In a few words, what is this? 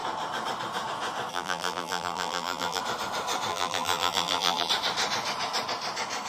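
model train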